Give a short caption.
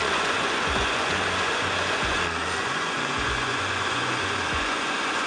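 Food processor motor running steadily while its blade chops roughly cut red carrot pieces into fine shreds.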